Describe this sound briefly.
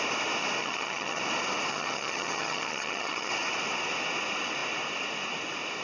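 Gulf of Mexico surf breaking and washing up a sandy beach: a steady rush of whitewater that swells and eases as successive waves come in.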